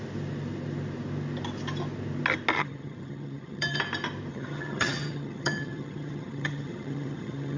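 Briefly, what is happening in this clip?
Metal kitchen utensils clinking and tapping.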